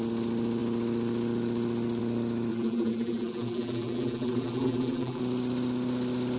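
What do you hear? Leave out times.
Gas push lawnmower's small single-cylinder engine running steadily at high speed. It is spinning an impeller fitted in place of the blade, which blows air out of a side chute as a leaf blower.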